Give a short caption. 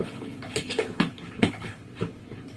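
Spatula scraping and knocking against a stainless steel wok while vegetables are stir-fried: many uneven clatters.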